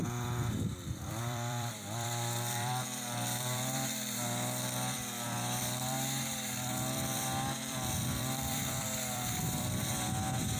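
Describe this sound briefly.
Petrol brush cutter running and cutting through tall grass.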